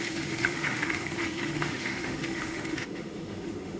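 Chicken pieces deep-frying in hot oil in a cast iron pan, a steady bubbling crackle that cuts off suddenly about three seconds in.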